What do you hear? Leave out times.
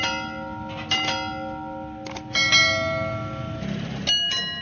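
Railway level-crossing warning bells (electric gong-type crossing bells) striking.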